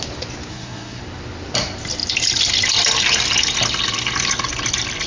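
Water poured from a plastic pitcher into a pod coffee brewer's reservoir. After a short knock about two seconds in, it splashes steadily.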